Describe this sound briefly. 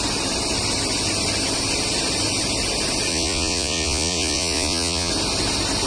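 Four-paddle-wheel pond aerators running: the steady hum of their 1 HP single-phase electric motors and gearboxes under the churning splash of the paddles beating the water.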